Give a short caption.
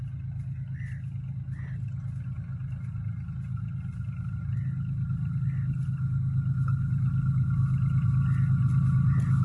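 GEU-40 diesel-electric locomotive approaching at speed.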